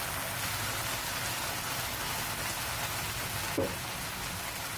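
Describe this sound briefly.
Frying pan of fried tofu and vegetables sizzling steadily, the sizzle growing louder as dark sauce is poured into the hot pan.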